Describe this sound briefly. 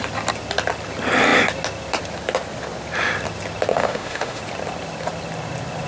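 Virginia opossum eating cat food.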